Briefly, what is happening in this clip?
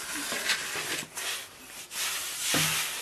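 Hands kneading bread dough on a floured wooden board.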